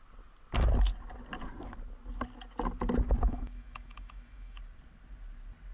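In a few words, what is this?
speargun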